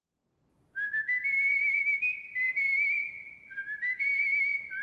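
A man whistling a slow air by mouth, starting about a second in: long held notes with a wavering vibrato, a few notes slid up into.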